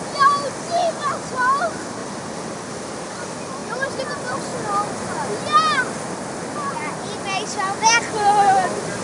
Scheveningen, beach, Lentezon
recorded at the beach on 21th of March 2010